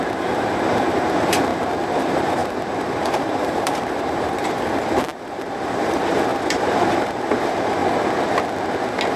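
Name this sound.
train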